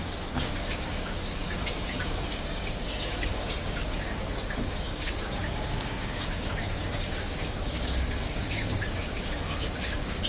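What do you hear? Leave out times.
Water dripping and trickling inside the tub of an Electrolux EWT705WN top-loading washing machine: a steady wash of sound sprinkled with many small drips.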